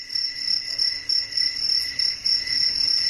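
Crickets chirping in a steady, evenly pulsing chorus, a night-time ambience.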